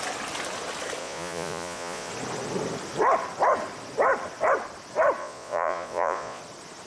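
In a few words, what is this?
dog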